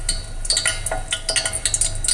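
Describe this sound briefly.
Chopsticks clicking and tapping against a stainless-steel tray and pot as raw chicken wings are lowered into oil that is not yet fully hot, with light irregular crackling. A steady faint hum runs underneath.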